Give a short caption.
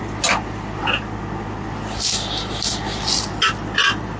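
Folded cotton and raw-silk (kesa pat) cloth being handled and unfolded on a glass counter.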